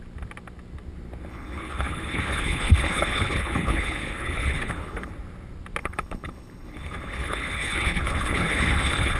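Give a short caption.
Skis swishing through deep powder snow, a hiss that swells and fades with each turn.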